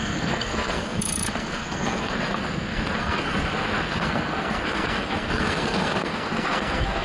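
Santa Cruz Nomad full-suspension mountain bike rolling down a dirt singletrack: steady tyre noise with the chain and frame rattling and ticking over bumps. A brief loud hissing burst about a second in.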